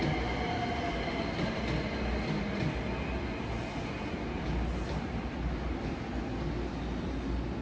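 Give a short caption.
Hankyu 9300 series electric train pulling into the platform, its rumble growing louder as it draws alongside.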